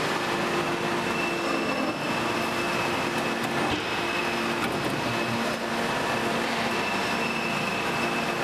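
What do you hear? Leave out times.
Steady factory machinery noise around a hydraulic press: a continuous hum with a high steady whine, and an occasional short knock as brake linings are handled in the press dies.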